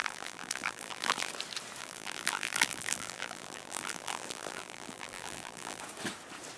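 Kai Ken puppies scuffling and pawing about on dry straw and dirt: scattered rustling and scratching.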